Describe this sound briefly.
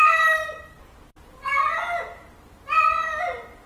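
Male cat's mating call.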